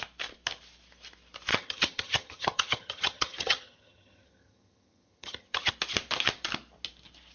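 A deck of large oracle cards being shuffled by hand: a fast run of sharp card clicks, stopping for about a second and a half midway, then starting again.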